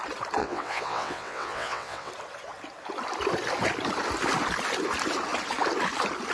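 Feet wading through ankle-deep seawater, with small splashes and sloshing at each step. The splashing grows louder about halfway through.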